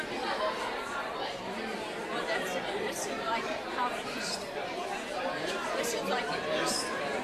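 Many people talking at once in a large hall: a congregation's chatter as they mingle and greet one another during the passing of the peace.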